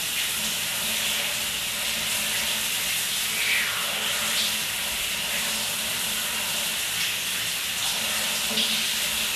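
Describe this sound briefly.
Shower running: a steady hiss of water spray falling in a tiled shower stall onto a person standing under it, with a few small splashes.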